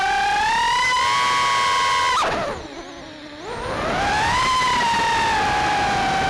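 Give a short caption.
Brushless motors and propellers of a 2.5-inch Armattan Tadpole FPV quadcopter whining, heard from its onboard camera, the pitch wandering up and down with throttle.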